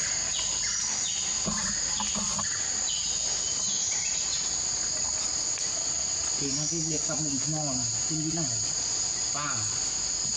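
Forest insects keeping up a steady high-pitched drone. People talk briefly from about six and a half seconds in.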